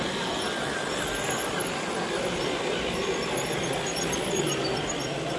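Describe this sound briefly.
Electric model trains running on a layout's track: a steady running noise with small high squeaks from wheels on rails.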